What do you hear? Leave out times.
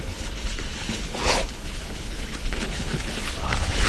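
Ride noise from a Polygon D6 mountain bike on a dirt trail: wind rumbling on the microphone, with tyres rolling over the ground and the bike rattling.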